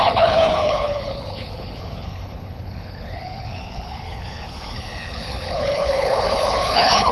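Electric RC car's motor whining as it speeds past twice, its pitch rising and falling with the car's speed: once about half a second in and again near the end, quieter between.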